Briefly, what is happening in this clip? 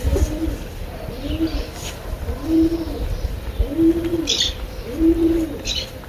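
A dove cooing.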